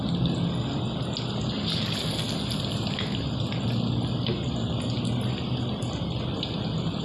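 Batter-coated fish pieces deep-frying in hot oil in a karahi: steady sizzling and bubbling with scattered small pops, over a low steady hum.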